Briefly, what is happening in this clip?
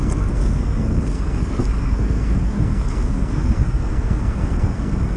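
Wind buffeting the microphone of a camera on a moving bicycle, a steady low rumble, with motor traffic on the road.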